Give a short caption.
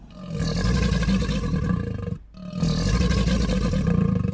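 Giant movie crocodile creature roars.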